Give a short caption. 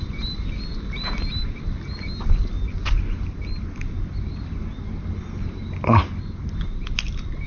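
A dusk chorus of many small high-pitched chirps repeating over and over from small wild creatures, over low steady background noise.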